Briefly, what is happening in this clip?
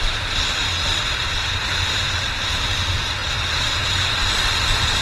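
Honda XR600's air-cooled single-cylinder four-stroke engine running steadily while riding, with wind rush. A steady high whine sits over it throughout.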